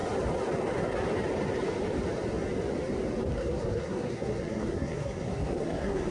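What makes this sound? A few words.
ocean waves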